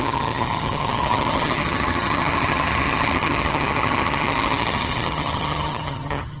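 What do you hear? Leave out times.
BMW F650 motorcycle riding with engine, wind and road noise on the rider's camera.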